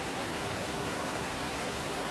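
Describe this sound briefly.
Small waterfall: a mountain stream cascading over granite boulders, a steady, unbroken rush of water.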